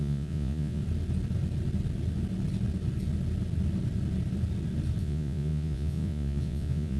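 Steady low background rumble with no speech, and a few faint ticks about halfway through.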